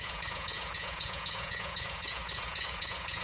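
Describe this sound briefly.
Freshly rebuilt Briggs & Stratton Vanguard V-twin mud-motor engine, with a performance cam, ported head and gutted stock exhaust, running at idle with an even pulsing beat on its final test run.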